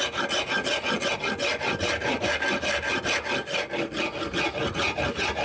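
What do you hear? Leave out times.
Hand wood rasp scraping along a hickory axe handle in a steady run of quick, repeated strokes, shaping the handle down to size.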